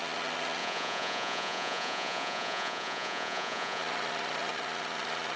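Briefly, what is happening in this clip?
Motor running steadily at one even pitch, a constant mechanical drone.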